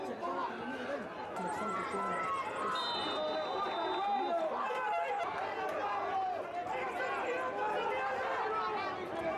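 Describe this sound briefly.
Many voices chattering around the pitch.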